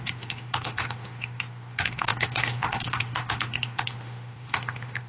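Typing on a computer keyboard: quick irregular runs of key clicks with short pauses, over a faint steady low hum.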